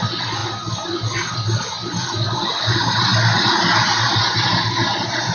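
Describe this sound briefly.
Hot air rework station blowing a steady hiss of hot air onto a laptop logic board chip during a reflow.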